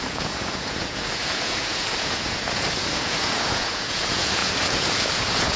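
Grass and reed stems rustling and brushing against the microphone as the camera pushes through dense vegetation, growing louder toward the end.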